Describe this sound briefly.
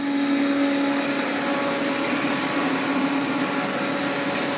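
Wood sawdust-making machine running steadily.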